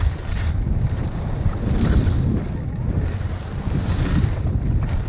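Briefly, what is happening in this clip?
Wind buffeting the microphone of a skier running down a groomed piste.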